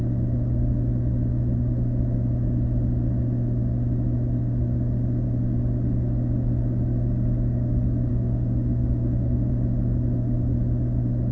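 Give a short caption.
Steady low electrical hum picked up by the nest-box camera's microphone, unchanging throughout.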